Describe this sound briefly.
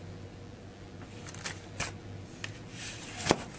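Handling noise: short rustles and a few irregular sharp clicks as things are moved about close to the microphone.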